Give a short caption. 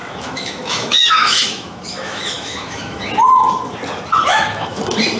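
Parrots calling: several short, shrill squawks.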